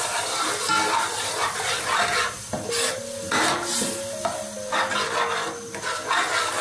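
Metal slotted spatula stirring and scraping yogurt through hot oil in an aluminium pot, the mixture sizzling as it fries with browned onion and ginger-garlic paste. A few sharp clinks of metal on the pot, the loudest about three and a half seconds in.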